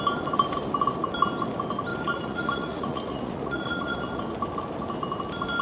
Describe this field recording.
On the road to Iztuzu Beach there are a plenty of places to stop to enjoy the amazing view. Here a herd of goats is herded along the path. (Recorded w/ AT BP4025 on SD633)